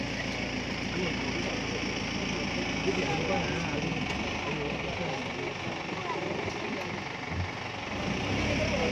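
Indistinct chatter of several people over an idling vehicle engine. The engine's low rumble drops away for a few seconds midway and comes back near the end.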